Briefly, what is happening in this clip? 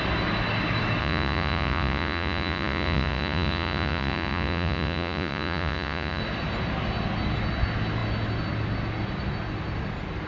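Boeing 747 jet engines running: a broad roar with a steady high whine on top.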